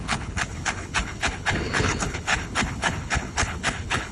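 Felting needle stabbing repeatedly into wool, faint and regular clicks nearly four a second, needling a rolled wool nose onto a felted body.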